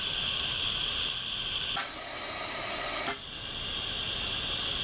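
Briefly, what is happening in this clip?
Liquid nitrogen tank venting cold nitrogen gas with a steady hiss as it cools down after its first fill.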